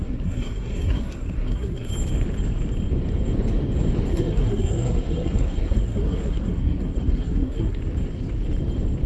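Mountain bike riding fast down a dirt trail: a dense low rumble of wind on the microphone and tyres on dirt, with small knocks and rattles from the bike over gravel. The rumble eases near the end.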